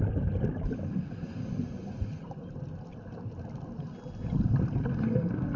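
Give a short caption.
Scuba regulator exhaust bubbles heard underwater.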